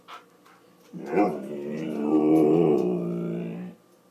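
Siberian husky 'talking': one long, drawn-out moaning vocalisation of nearly three seconds, starting about a second in and wavering slightly in pitch. It is the dog's demand for food.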